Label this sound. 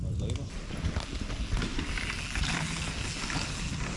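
mountain bike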